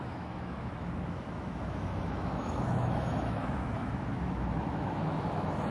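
City road traffic: a motor vehicle's engine hum and tyre noise grow louder about one and a half to two and a half seconds in as it draws close, over a steady background of traffic.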